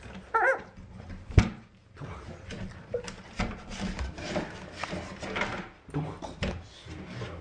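Four-week-old puppies scuffling at play, with a short wavering whine about half a second in and small yips and grunts after it. Several sharp knocks are mixed in.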